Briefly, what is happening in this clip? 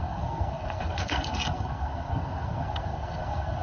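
Steady low rumble and hiss of outdoor ambience, broken by a few sharp clicks.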